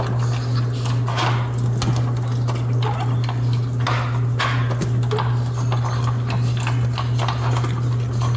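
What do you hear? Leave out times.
Jack Russell Terrier puppies moving about on towels.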